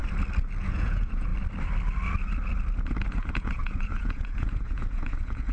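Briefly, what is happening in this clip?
XTM Rage RC car driving fast over asphalt, heard from a camera mounted on the car: a constant heavy rumble of tyres and chassis vibration, with a motor whine that rises and falls in pitch as the throttle changes.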